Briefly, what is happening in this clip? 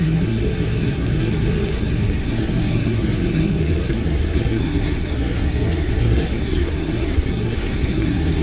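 Single-engine light aircraft's engine and propeller running steadily at cruise, a constant drone heard from inside the cockpit.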